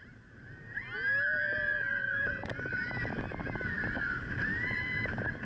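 Steel roller coaster train running down the track: a rumble of wheels with rapid knocks and rattles, growing louder about a second in as it picks up speed, under high wavering cries from the riders.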